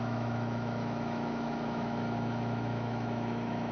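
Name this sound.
lawn mower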